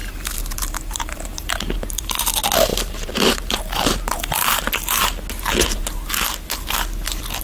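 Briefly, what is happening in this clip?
Close-miked bites and chewing of a crunchy salted pretzel.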